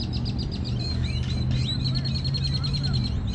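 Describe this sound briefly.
Small birds singing.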